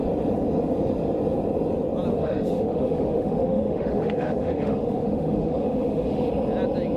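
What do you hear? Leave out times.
Gas forge burner running with a steady, even roar.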